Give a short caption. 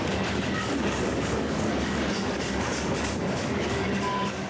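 GE diesel freight locomotives, an ET44AH leading a CW40-8, approaching and growing steadily louder.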